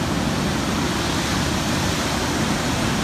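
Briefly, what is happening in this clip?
Heavy ocean surf.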